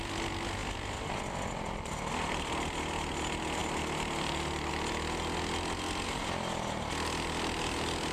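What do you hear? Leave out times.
Briggs & Stratton World Formula single-cylinder four-stroke kart engine at racing speed, its pitch climbing and dropping again and again as the kart accelerates out of the corners and slows into them.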